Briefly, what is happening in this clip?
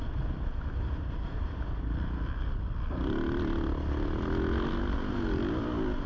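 Off-road racing motorcycle engine heard from on the bike, revs climbing and falling back over and over as the throttle is worked, with a few brief drops when the rider shuts off.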